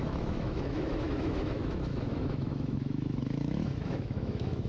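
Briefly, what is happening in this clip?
Yamaha dirt bike engine running while trail riding, the revs rising and falling with the throttle.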